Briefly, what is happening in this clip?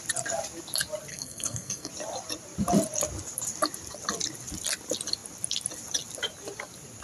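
A person eating fish stew and rice by hand close to the microphone: faint chewing and small mouth clicks scattered throughout.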